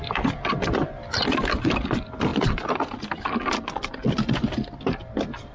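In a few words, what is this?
fishing tackle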